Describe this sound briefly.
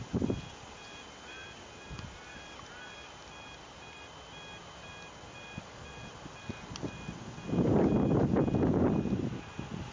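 A High Capacity Metro Train (HCMT) electric train passing at speed.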